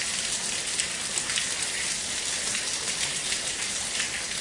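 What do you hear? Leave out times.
Heavy, constant rain falling without wind: a steady hiss with a dense ticking of individual drops.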